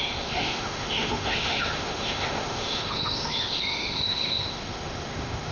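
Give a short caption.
Small birds chirping and twittering on and off over a steady outdoor background hiss.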